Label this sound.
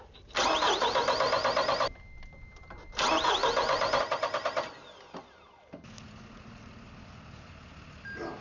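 tractor engine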